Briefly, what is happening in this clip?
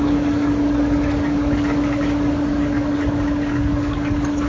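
Water trickling in an in-ground swimming pool over a steady hum.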